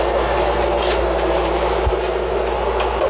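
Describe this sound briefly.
Steady rushing of a Mabru SC05DC 12-volt marine cabin air conditioner running, air blowing from its vent, with a low hum beneath.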